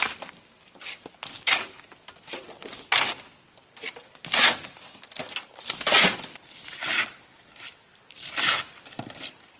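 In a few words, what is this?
shovel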